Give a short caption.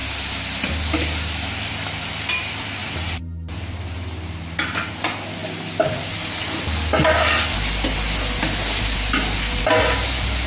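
Diced root vegetables and bacon sizzling steadily in a large stainless steel braising pan, with sugar just stirred in. A metal slotted turner scrapes and clicks against the pan bottom in short strokes as the mix is stirred.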